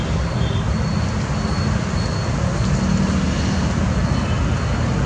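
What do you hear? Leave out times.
Steady low background rumble, with a few faint, short high chirps.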